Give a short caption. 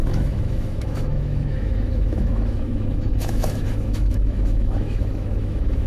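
Handling noise as a shot bell pepper is held and turned by hand: a steady low rumble with a few scattered clicks and rustles.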